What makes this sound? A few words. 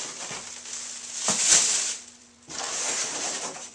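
packing material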